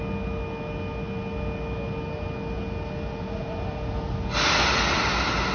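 Sotetsu 9000 series electric train standing at the platform with a steady electrical hum of several tones. About four and a half seconds in, a sudden loud hiss of released compressed air starts and slowly fades.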